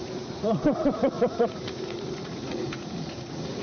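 A large wood bonfire crackling and popping, with voices in the background about a second in and a steady low hum underneath.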